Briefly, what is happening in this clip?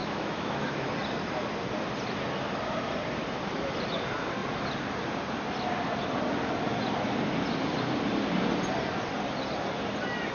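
Scattered short, high chirps from a flock of small birds in flight, over a steady background murmur of town noise.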